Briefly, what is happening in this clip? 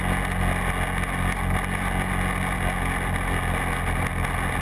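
Quad (ATV) engine running steadily while riding along a field track.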